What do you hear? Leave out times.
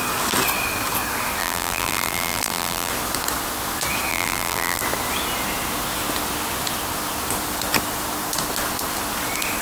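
Small wood fire crackling in a hobo stove: scattered sharp pops and snaps at irregular intervals. Short high bird calls come in now and then over a steady background hiss.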